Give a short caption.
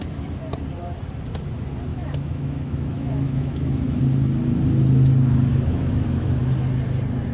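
Steady road-traffic rumble from passing motor vehicles.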